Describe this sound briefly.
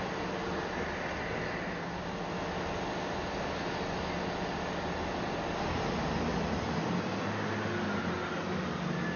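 A Great Western Railway Turbo diesel multiple unit at the platform, its underfloor diesel engines running with a steady drone.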